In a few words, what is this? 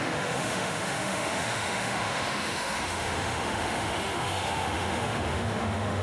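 race car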